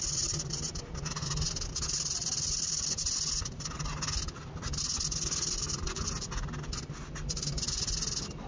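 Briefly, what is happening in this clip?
Felt-tip marker rubbing across paper in colouring strokes.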